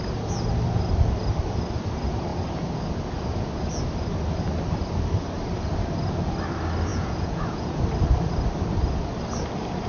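Outdoor lake ambience: faint crickets chirping in an even pulse, with a short high falling chirp about every three seconds, over a low rumbling noise.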